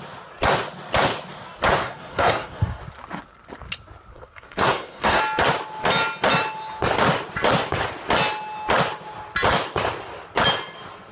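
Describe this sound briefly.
Production-division competition pistol fired in fast strings, the shots mostly in quick pairs with short pauses between them, about thirty in all. After several shots a brief metallic ring follows, as a steel target is hit.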